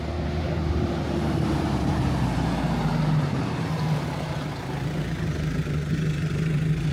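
Off-road 4x4 vehicle engine running steadily, with a second, higher engine note falling away about one to two seconds in.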